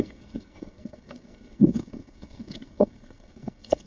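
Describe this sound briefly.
A few irregular knocks and taps with quiet between.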